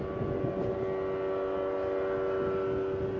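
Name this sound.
engine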